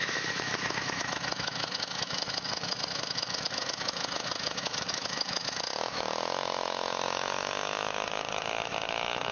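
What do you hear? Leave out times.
A vintage snowmobile engine running continuously with a buzzy, chainsaw-like note.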